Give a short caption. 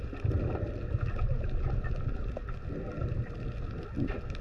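Underwater sound through a submerged camera: a muffled, constant low rumble of moving water with scattered small clicks.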